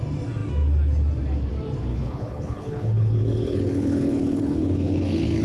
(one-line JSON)
{"title": "Cl., Medellín, Antioquia, Colombia - Salida de un Bar", "date": "2021-11-08 20:54:00", "description": "Información Geoespacial\n(latitud: 6.256802, longitud: -75.615816)\nBar\nDescripción\nSonido Tónico: Gente hablando, música, carros pasando\nSeñal Sonora: Bocinas de carros\nMicrófono dinámico (celular)\nAltura: 1, 75 cm\nDuración: 3:00\nLuis Miguel Henao\nDaniel Zuluaga", "latitude": "6.26", "longitude": "-75.62", "altitude": "1542", "timezone": "America/Bogota"}